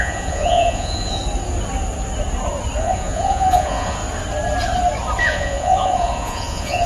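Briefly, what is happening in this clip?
Birds calling: a short mid-pitched note repeated over and over, with scattered higher chirps and whistles, over a low steady background rumble.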